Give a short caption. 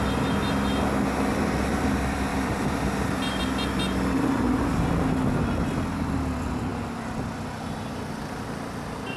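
Busy city-street traffic heard from among moving vehicles: engines running and changing pitch, with horns tooting several times.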